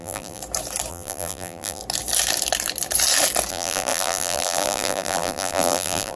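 Foil wrapper of a 2018 Topps Chrome baseball card pack crinkling and tearing as it is ripped open by hand. The crackle starts about one and a half seconds in, is loudest in the middle, and stops just before the end.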